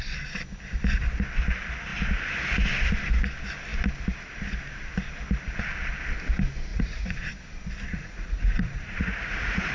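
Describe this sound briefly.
Snowboard riding through powder snow: a hiss that swells and fades with each turn, over low thumps and wind rumble on the microphone.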